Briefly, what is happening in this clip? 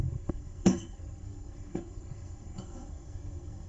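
A treble compression driver and its plastic horn handled on a tabletop: a few sharp clicks and knocks over a low handling rumble.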